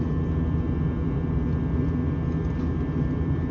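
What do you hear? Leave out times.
Airliner jet engine and rushing air heard from inside the cabin during the climb after takeoff: a steady deep drone with a few faint steady whining tones over it.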